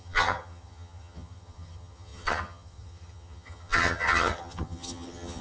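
Handling noises on a floor drill press: short clunks and scrapes of metal parts being fitted by hand, one near the start, another about two seconds in, and a quick cluster of clatters about three and a half seconds in.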